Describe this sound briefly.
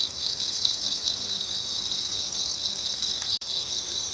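A dense chorus of insects chirping at a high pitch in fast, even pulses, without a break.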